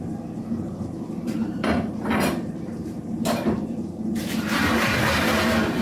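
Kitchen handling sounds on a stovetop: a few light clinks of metal utensils and cookware, then about two seconds of louder rustling near the end.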